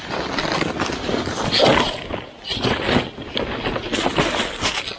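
Heavy canvas snowmobile cover rustling and scraping as it is pulled and smoothed over the sled, with boots crunching in snow; the loudest rustle comes about one and a half seconds in.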